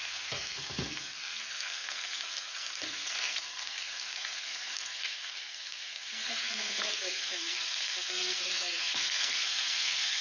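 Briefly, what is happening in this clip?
Thin slices of beef sizzling loudly in very hot oil in a frying pan, stirred now and then.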